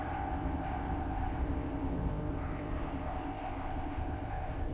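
Ford Barra straight-six engine in a Nissan R31 Skyline drift car, held at high revs through a drift and heard from inside the cabin. The engine note is loud and steady, wavering slightly in pitch as the throttle is worked.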